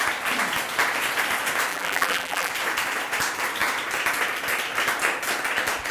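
An audience applauding steadily, many pairs of hands clapping at once.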